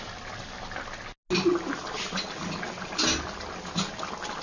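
Thick fish curry bubbling at a simmer in a kadai, a soft steady blubbing with faint pops. About a second and a half in the sound drops out for a moment, then comes back louder with a few scattered knocks.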